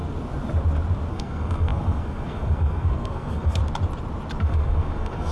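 Wind buffeting the action camera's microphone in uneven low gusts, with a few faint small clicks.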